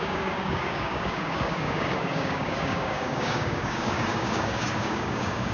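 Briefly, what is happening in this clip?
Jet airliner engines roaring as the planes climb out overhead after takeoff.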